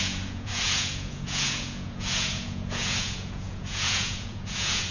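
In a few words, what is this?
broom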